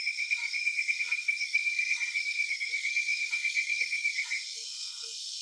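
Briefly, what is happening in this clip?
Rainforest animal chorus.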